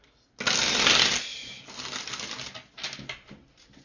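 A deck of cards being shuffled by hand. It starts with a loud burst of card noise about half a second in, then continues as softer, ragged shuffling with small ticks.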